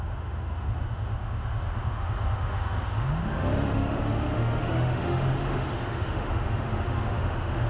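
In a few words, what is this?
car engine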